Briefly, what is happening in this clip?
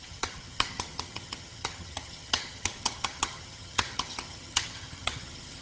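Chalk tapping on a chalkboard while handwriting.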